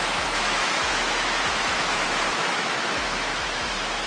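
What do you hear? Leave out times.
Steady wash of ocean surf with slow, gentle swells, and wind buffeting the microphone in low, uneven rumbles.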